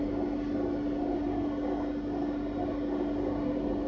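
A steady, unchanging hum with a faint hiss underneath.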